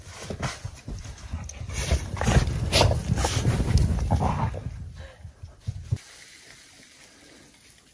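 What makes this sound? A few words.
dog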